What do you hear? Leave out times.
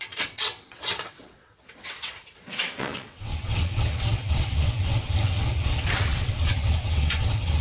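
Scattered clicks and knocks of tool work.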